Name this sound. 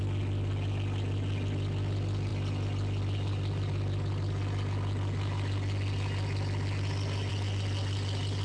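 boat engine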